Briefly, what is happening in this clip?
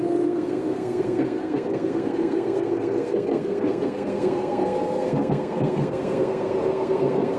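Tokyu 8500 series train running, its VVVF-inverter traction motors giving a whine of several steady tones that rise slowly in pitch as it gathers speed, with wheels clacking over rail joints.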